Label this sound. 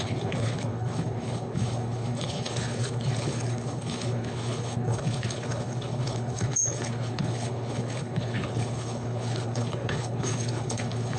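utensil mixing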